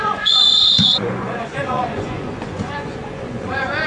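A referee's whistle gives one short, steady blast of about three-quarters of a second, stopping play. A dull thump comes just as the blast ends.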